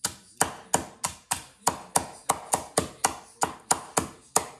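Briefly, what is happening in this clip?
Meat cleaver chopping crispy fried pork (lechon kawali) on a wooden cutting board.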